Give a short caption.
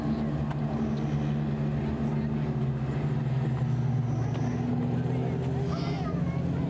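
Several four-cylinder dirt-track race car engines running steadily at low speed as the cars circle the track together.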